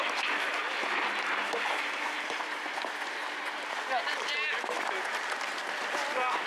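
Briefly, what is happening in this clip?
Players' voices calling out across an outdoor football pitch during play, over a steady background haze, with occasional short knocks.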